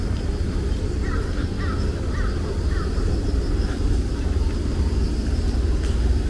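A crow cawing four times in quick succession, each call sliding down in pitch, over a steady low outdoor rumble.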